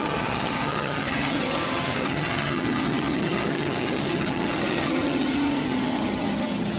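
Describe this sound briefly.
Onboard sound of a motorcycle engine at track speed over steady wind rush.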